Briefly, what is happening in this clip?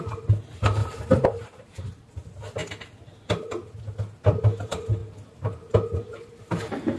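Plastic housing and wire guard cage of a UV bug zapper being handled and fitted back together: irregular rattles, clicks and knocks of wire against plastic.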